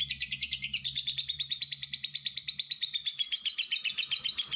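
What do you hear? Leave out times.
Blue cobalt lovebird chattering in a long, fast, unbroken run of shrill chirps.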